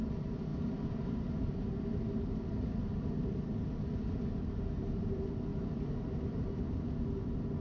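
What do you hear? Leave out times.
Subaru Impreza WRX STI's turbocharged flat-four engine and road noise heard from inside the cabin while driving, a steady low drone.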